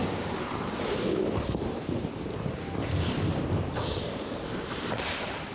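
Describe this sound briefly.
Ice hockey game sounds at the rink: a steady rush of noise with intermittent high scrapes and a few sharp clacks of sticks and puck.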